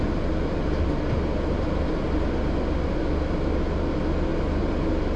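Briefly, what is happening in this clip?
Steady low rumble of a double-decker bus in motion.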